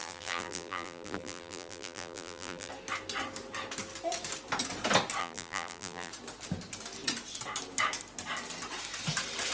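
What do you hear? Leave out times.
A dog barking a few times and whining with excitement at feeding time, its claws clicking on a tile floor as it prances about.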